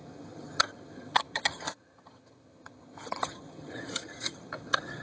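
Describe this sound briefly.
Plastic clicks and knocks from handling an Ares MK43 airsoft M60's stock and battery compartment: the cover being worked and the battery wiring moved about. Irregular sharp clicks over a steady hiss.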